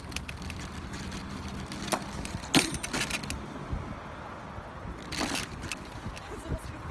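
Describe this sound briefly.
Bicycles with loaded pannier bags clattering over the kerbs and bumps of a road crossing.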